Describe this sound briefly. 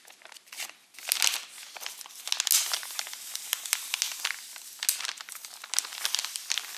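Plastic zip-top bag crinkling and rustling in irregular bursts as biscuits are put into it from a glass bowl, with a few sharp clicks.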